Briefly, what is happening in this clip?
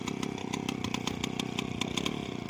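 Small 50cc engine on a motorised bicycle running with an even pulsing beat.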